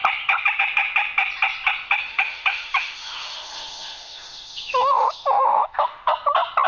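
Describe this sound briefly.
Turkey calling.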